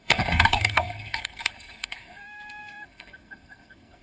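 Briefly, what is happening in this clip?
Four pounds of Tannerite packed in a clothes dryer detonating.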